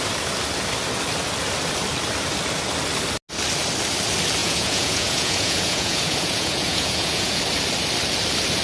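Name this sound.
water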